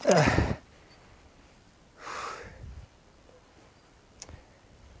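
A man's short, loud voiced exhalation falling in pitch. About two seconds later comes a sniff, then a single faint click.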